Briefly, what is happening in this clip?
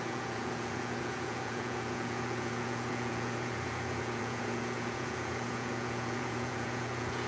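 Electric fan running with a steady, unchanging hum and whir.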